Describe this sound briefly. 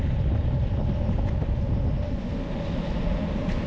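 Wind buffeting an action camera's microphone while cycling, with steady tyre and road noise and scattered small clicks and rattles from the bike.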